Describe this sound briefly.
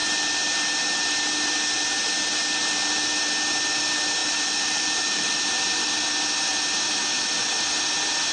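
High-speed spindle of a dual-spindle CNC router running as its bit grooves and cuts 5 mm aluminium composite panel: a steady high-pitched whine over a constant hiss, at an even level throughout.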